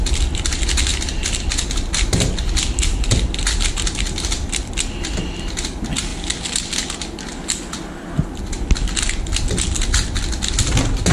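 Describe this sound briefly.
Rapid, irregular plastic clicking and clacking of two 3x3 speedcubes being turned fast at the same time, one of them a magnetic Valk 3 Mini M solved one-handed.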